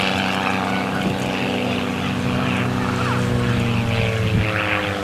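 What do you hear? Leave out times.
Silence Twister aerobatic plane's propeller engine droning through its display routine. The engine note slides down in pitch a few times as the plane passes and manoeuvres.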